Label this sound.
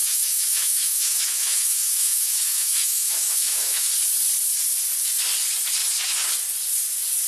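air hose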